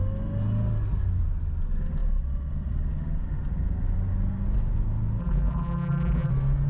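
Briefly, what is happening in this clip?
1985 Renault Fuego Turbo's turbocharged four-cylinder engine heard from inside the cabin while driving, with steady road noise.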